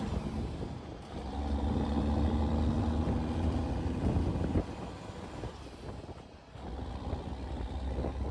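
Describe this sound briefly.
Caterpillar 3406B straight-six turbo diesel of a Foden lorry pulling hard under load uphill, heard from outside the cab window beside the exhaust stack.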